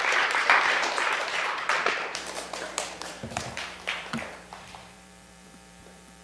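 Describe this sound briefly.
Small audience applauding.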